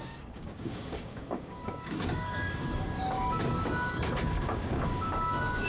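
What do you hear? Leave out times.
Railway noise heard from the cab of a train standing at a station.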